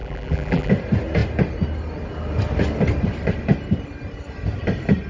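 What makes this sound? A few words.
passenger train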